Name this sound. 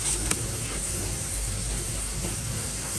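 cable tie tool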